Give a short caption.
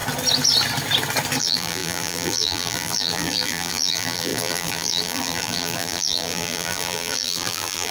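Water splashing from a pipe into a concrete cattle trough.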